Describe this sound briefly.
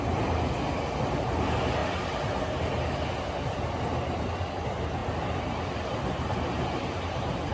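Electric limited express train running through the station at speed.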